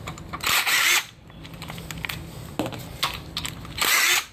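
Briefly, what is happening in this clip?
Cordless impact driver hammering off water pump pulley bolts in three short bursts, with small clicks and handling noise between them.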